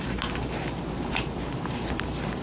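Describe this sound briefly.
Origami paper being folded and pressed flat by hand on a wooden tabletop: scattered soft rustles and small clicks.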